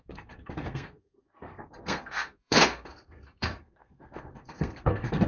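Hands working a sheet of fiberglass wallcovering onto a drywall window reveal: a run of irregular knocks and thumps with noisy scuffing between them, the loudest a sharp knock a little under three seconds in.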